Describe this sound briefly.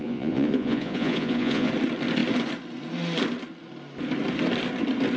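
Vitamix blender motor running, blending a thick smoothie-bowl mix of fruit, dates, greens and a little almond milk.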